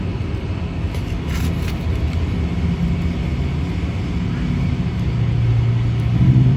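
A low, steady rumble with a low hum that grows louder about five and a half seconds in.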